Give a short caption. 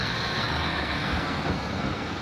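Class 153 diesel railcars passing close by over a level crossing.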